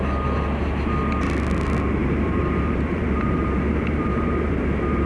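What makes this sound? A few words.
backup alarm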